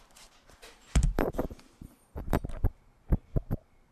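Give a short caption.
Steel flat-bar plates and bolts being handled on a wooden cart frame: light rustling.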